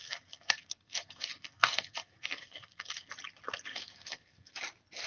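Plastic packaging crinkling and rustling in the hands in a quick, irregular run of crackles as a small boxed part is unwrapped.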